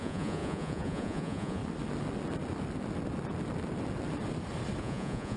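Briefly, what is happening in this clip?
Steady rush of wind and road noise on a low-mounted action camera's microphone as the vehicle drives on a wet road, with tyres hissing on the wet surface.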